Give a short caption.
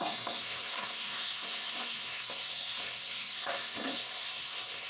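Oil sizzling steadily as freshly added fenugreek leaves fry with sliced onion in a non-stick kadai, while a spatula stirs and now and then knocks and scrapes against the pan.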